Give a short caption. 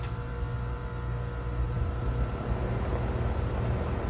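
Steady hum of rooftop air-conditioning equipment with a few faint steady tones, while the packaged unit in view has not yet started.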